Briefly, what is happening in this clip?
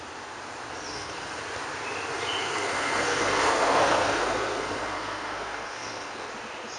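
A vehicle passing nearby.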